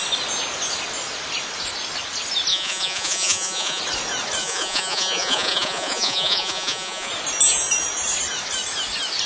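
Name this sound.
wind chimes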